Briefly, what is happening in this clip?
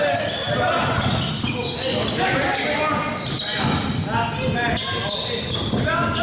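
Live basketball play on a hardwood gym court: the ball dribbling and bouncing, sneakers squeaking in short high chirps, and players and spectators calling out indistinctly.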